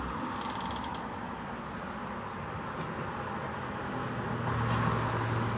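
Road traffic with a motor vehicle's engine hum, swelling to its loudest about five seconds in as the vehicle passes.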